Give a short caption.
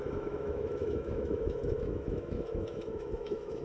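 Underwater sound picked up by a camera submerged in a harbour.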